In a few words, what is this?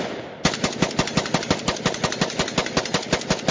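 rifle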